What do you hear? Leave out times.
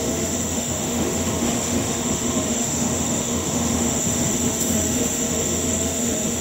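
Steady, unbroken high-pitched chorus of night insects.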